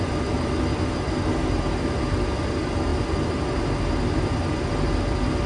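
Steady flight-deck noise of a Boeing 737-800 in descent: a low, even rushing drone with a few faint steady tones above it.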